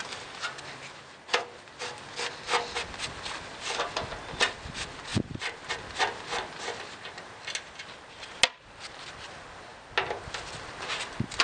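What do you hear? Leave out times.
Screwdriver backing out the screws that hold the door latch mechanism to a 1967 Ford Mustang's bare steel door shell: irregular scraping and rubbing with many small sharp clicks and knocks of metal.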